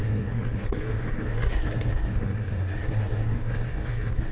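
Mercedes-Benz Citaro city bus engine running at a steady pitch with a loud low drone, a few light rattles over it.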